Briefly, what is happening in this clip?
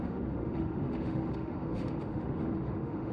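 Nissan Micra K12 cruising at a steady speed, heard from inside the cabin: an even mix of engine and tyre-on-road noise, with occasional faint clicks.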